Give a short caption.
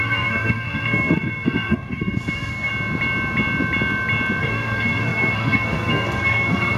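Freight diesel locomotive approaching with a steady low engine rumble. Its air horn sounds two long blasts.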